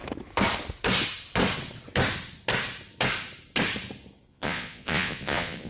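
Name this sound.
hammer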